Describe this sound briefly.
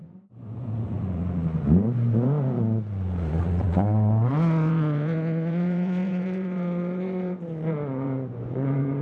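Rally car engines revving hard and shifting up through the gears as cars pass one after another on a gravel stage, the pitch climbing and dropping over and over.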